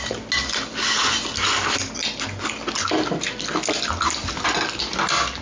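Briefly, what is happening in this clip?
Eating sounds at a dinner table: metal chopsticks and spoons clicking and clinking against plates and bowls, with chewing and slurping of food and drink.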